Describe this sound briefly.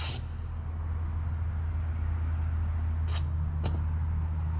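A constant low hum under steady street noise, with a few short sharp clicks.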